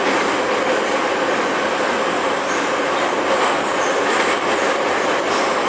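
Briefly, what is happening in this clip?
Moscow Metro 81-717/714 subway train running through the tunnel, heard from inside the car.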